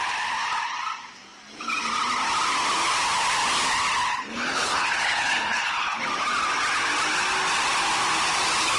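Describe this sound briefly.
Car tyres squealing loudly and continuously as the car drifts on cobblestones, spinning up thick tyre smoke, with the engine revving beneath.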